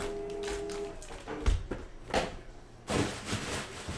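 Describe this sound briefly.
Hands opening a box of trading-card packs: scattered clicks and rustles of cardboard and plastic wrapper.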